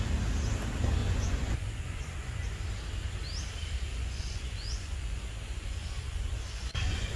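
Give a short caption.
Outdoor ambience.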